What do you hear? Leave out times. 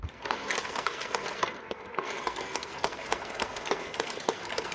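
A few low thuds.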